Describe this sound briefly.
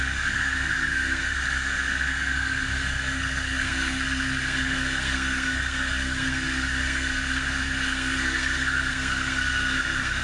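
de Havilland Tiger Moth's four-cylinder inverted inline engine and propeller running steadily in cruise, with wind rushing over the wing-mounted camera's microphone. The drone holds level, wavering only slightly in pitch.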